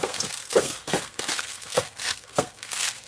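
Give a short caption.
Individually wrapped toilet paper rolls crinkling and rustling as they are picked up and handled.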